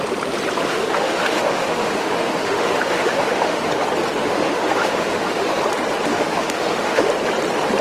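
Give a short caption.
Shallow rocky stream running steadily, a constant rushing water sound, with a few sharp clicks over it.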